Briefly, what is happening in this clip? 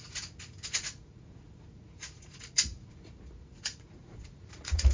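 Close handling noises: bursts of rustling and scattered sharp clicks.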